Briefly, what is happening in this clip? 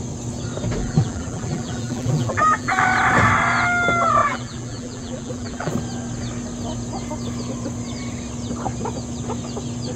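Roosters crowing.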